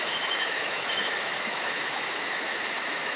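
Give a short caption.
Steady outdoor ambience.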